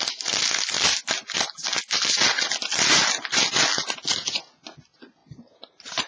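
Clear plastic trading-card pack wrapper torn open and crinkled: a dense crackling for about four and a half seconds, then a few light clicks as the cards are handled.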